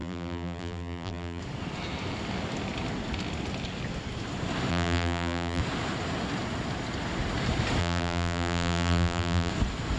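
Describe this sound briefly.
Thunderstorm wind and heavy rain.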